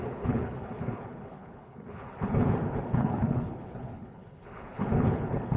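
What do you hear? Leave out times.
Thunder with rain. The sound dies away almost to nothing.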